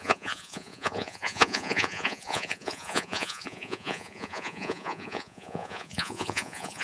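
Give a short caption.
Close-miked eating sounds: noodles slurped from a bowl of spicy malatang, with steady wet chewing and mouth clicks.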